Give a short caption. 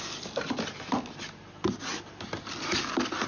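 Cardboard box being opened by hand: flaps folded back and paper inserts pulled out, giving irregular rustling and scraping of cardboard and paper with scattered short knocks.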